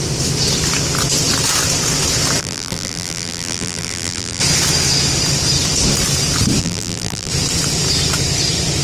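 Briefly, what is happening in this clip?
Steady outdoor hiss with a low hum under it, broken by a few sharp clicks and cracks.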